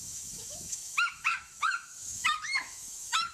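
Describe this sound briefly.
A small dog barking and yipping excitedly in quick clusters of high yelps with short pauses, as it snaps at a jet of spraying water. The steady hiss of the water spray runs underneath.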